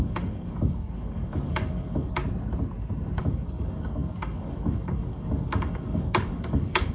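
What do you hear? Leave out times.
Benchtop milling machine's table being cranked slowly by hand: irregular light clicks and ticks from the handwheel and leadscrew.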